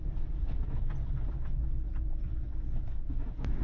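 Ram ProMaster camper van driving slowly on a dirt road: a steady low rumble of engine and tyres with faint scattered knocks and rattles, and one sharp click a little before the end.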